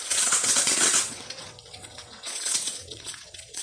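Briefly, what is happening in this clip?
Plastic stretch film crinkling and tearing as a knife cuts open a wrapped cardboard package, in uneven bursts.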